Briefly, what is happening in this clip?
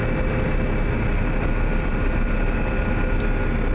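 John Deere 9750STS combine running steadily, heard from inside the cab: a constant engine and machinery drone with a steady whine.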